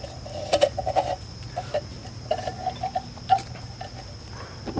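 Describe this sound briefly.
Light metal clinks and short rattles of a camping stove's aluminium cook pot and burner parts being handled and fitted together.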